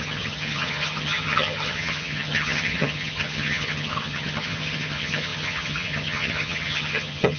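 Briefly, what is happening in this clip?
Kitchen tap running into a stainless steel sink as dishes are rinsed by hand, water splashing over a glass jar and bowls. A few sharp knocks sound.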